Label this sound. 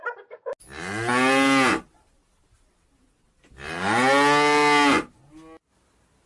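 cow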